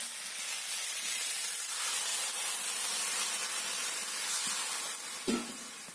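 Water poured from a steel mug into a hot aluminium kadai of vegetables frying in mustard oil, hissing and sizzling loudly as it hits the oil. The hiss eases off near the end, with a light knock.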